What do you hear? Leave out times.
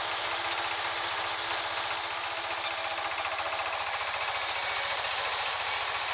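Band sawmill running, its narrow blade cutting lengthwise through a large wood slab.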